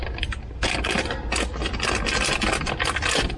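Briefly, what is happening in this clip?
Small plastic dash-cam mount and its double-sided adhesive tape being handled.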